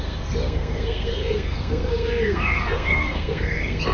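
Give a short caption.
Birds chirping and calling over a steady low rumble of outdoor background noise.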